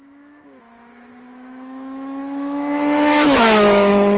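Car engine drive-by: a steady engine note swells from faint to loud over about three seconds, then drops in pitch with a rush of noise as it passes.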